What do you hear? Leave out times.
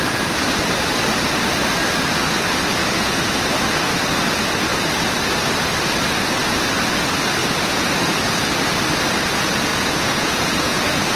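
Steady rush of water pouring over Brooks Falls, a low, wide river waterfall, and through the rapids below it.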